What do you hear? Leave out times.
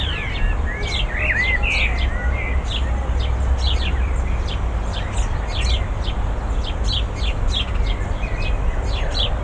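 Small birds chirping and singing outdoors over a low steady rumble.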